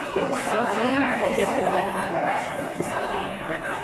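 Chatter of several visitors' voices, people talking over one another with no single clear speaker.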